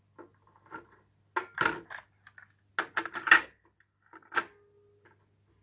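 Sony TC-V30 cassette deck being handled: clusters of plastic clicks and clatter as the cassette door opens and closes and a cassette is taken out and pushed back in, loudest between two and a half and three and a half seconds in. A last click near five seconds is followed by a brief steady tone.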